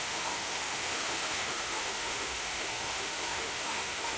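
Melon seeds and cumin frying in hot oil in a nonstick kadai, giving a steady sizzle.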